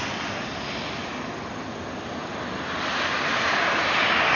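Rushing noise of an Airbus A330-300 airliner on final approach, heard from the ground, swelling to its loudest near the end.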